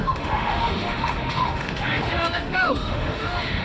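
Several indistinct voices calling and shouting in short bursts from around a youth baseball field, with no clear words.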